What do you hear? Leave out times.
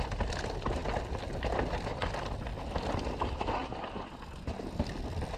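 Mountain bike riding fast down a rough trail: tyres rumbling over dirt and rocks while the bike rattles, with many sharp knocks all the way through.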